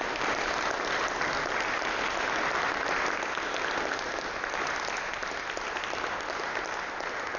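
Audience applauding, a steady patter of hand claps that eases off slightly toward the end.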